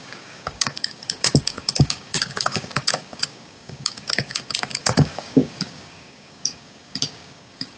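Typing on a computer keyboard: a quick run of keystrokes for about five seconds, then a few scattered clicks near the end.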